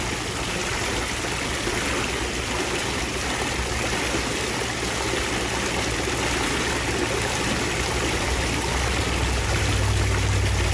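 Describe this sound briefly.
Steady sound of running, trickling water in a swimming pool.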